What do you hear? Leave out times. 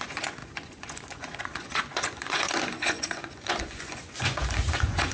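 Budgerigar picking plastic bottle caps out of a plastic tray and dropping them one after another: a run of irregular clicks and clatters of plastic knocking on plastic and on the cage's wire top.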